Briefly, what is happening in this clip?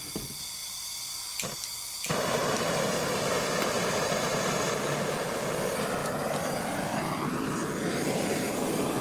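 Handheld propane torch running with a steady roar, heating a battery cable terminal lug for soldering.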